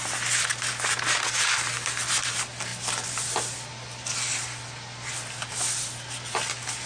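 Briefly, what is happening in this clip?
Paper and cardstock rustling and sliding in irregular bursts as journal cards, a fold-out envelope flap and pages are handled and turned, with a faint steady low hum underneath.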